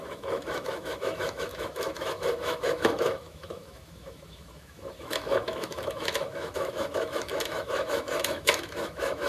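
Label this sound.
hand saw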